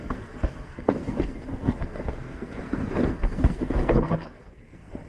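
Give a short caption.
Mountain bike descending rough dirt singletrack: tyres rolling over dirt and roots with constant rattling and knocking from the bike.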